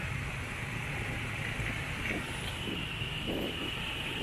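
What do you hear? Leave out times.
Motor scooter traffic at low speed: many small scooter engines and tyres give a steady low rumble.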